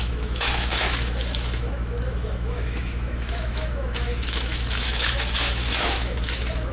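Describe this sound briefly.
Trading cards being handled and sorted into stacks.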